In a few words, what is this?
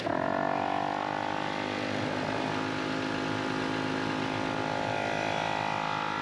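air compressor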